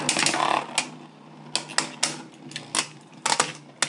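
Two Beyblade spinning tops battling in a plastic Beyblade stadium: irregular sharp clicks and clacks as they strike each other and the stadium, dense in the first second and then every half second or so, over a faint steady whir of the spinning tops.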